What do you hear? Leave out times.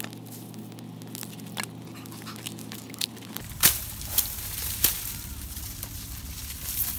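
Small wood campfire crackling and hissing, with scattered pops over a low steady hum.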